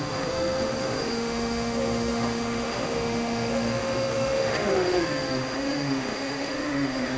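Upright vacuum cleaner running on carpet: a steady motor drone whose pitch holds, then dips and wavers from about five seconds in as the machine is pushed and pulled.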